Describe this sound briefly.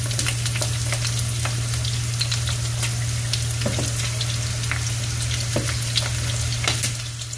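Spice-coated mackerel pieces sizzling in shallow oil in a nonstick frying pan, with scattered pops and crackles over a steady low hum.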